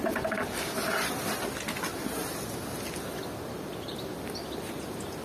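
Liquid insecticide briefly gurgling as it is poured from a plastic bottle into a small measuring cup, with a light plastic knock about two seconds in. Then faint outdoor background with a few faint high bird chirps.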